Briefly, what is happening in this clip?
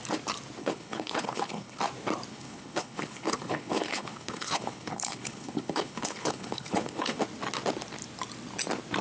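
Close-miked chewing and biting of crunchy deli food.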